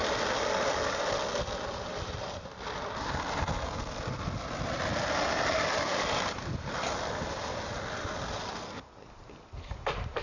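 Skateboard wheels rolling over asphalt in a steady rushing rumble, breaking off briefly twice and fading out. Near the end come a few sharp knocks.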